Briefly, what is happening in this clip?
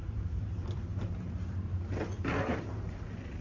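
Wheeled carry-on suitcase rolling along a jet bridge floor over a steady low hum.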